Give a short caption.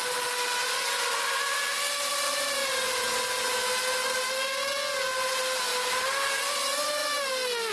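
FPV quadcopter's brushless motors and propellers whining in flight, heard from a camera on the frame.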